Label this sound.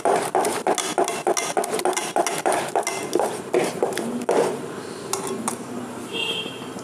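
spoon in bowl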